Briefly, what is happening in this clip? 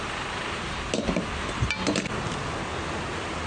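Soaked grated coconut being squished and squeezed by hand, with coconut milk trickling and splashing through a plastic strainer into a steel pot, and a few sharp clicks and knocks.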